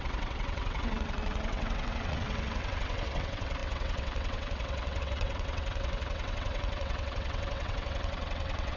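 Ford 6610 tractor's four-cylinder diesel engine running steadily with a rapid, even throb.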